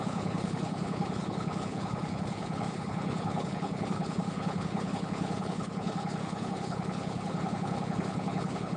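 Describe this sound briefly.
The engine of a street rice-puffing machine running steadily with an even pulse.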